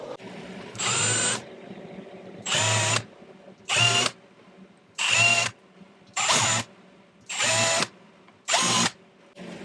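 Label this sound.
milling machine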